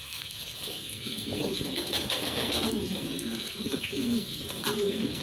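Reversewing Pouter pigeons cooing: low, wavering coos that start about one and a half seconds in and come again several times, with a few sharp clicks in the middle.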